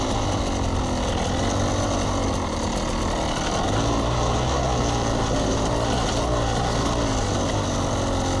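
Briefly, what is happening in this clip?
Off-road vehicle engine running under changing throttle on a dirt trail, its pitch rising and falling.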